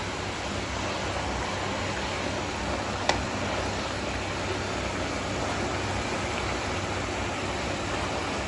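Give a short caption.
Battered chicken pieces deep-frying in hot oil in an open frying pan.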